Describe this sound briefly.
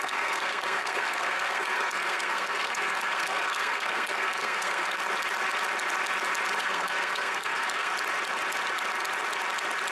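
A large crowd of parliamentarians and gallery spectators giving a standing ovation, many hands clapping together in a dense, steady applause. It sets in suddenly and holds at an even level.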